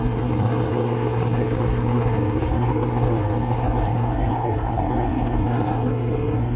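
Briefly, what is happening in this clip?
TasRail freight train of container wagons passing and receding.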